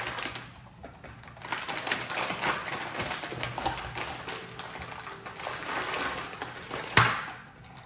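Plastic parts bags crinkling while small hard parts click and rattle against each other and on the table, in many small irregular taps, with one sharper knock about seven seconds in.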